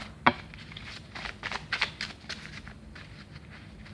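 A deck of oracle cards shuffled by hand, overhand, making a run of short card flicks and taps with one sharper snap about half a second in. The flicks thin out toward the end.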